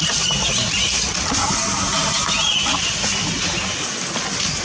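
Light crackles and rustles of dry leaf litter underfoot as a macaque walks, with a couple of faint high chirps.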